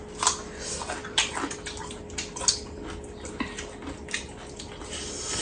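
Eating by hand at a meal: scattered soft clicks and wet smacks of chewing and of fingers mixing rice on plates, over a faint steady hum.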